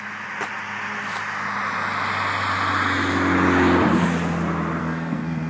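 A motor vehicle passes by, its engine and tyre noise building to a peak about three and a half seconds in, where the engine pitch drops as it goes past, then fading away.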